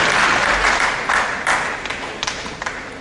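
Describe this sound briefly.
Arena crowd applauding after a point.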